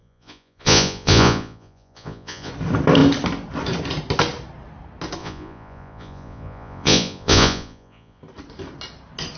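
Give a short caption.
Hammer striking a steel punch to drive the hinge pin out of a 1955 Willys truck inner door latch. Sharp metal-on-metal blows come mostly in pairs.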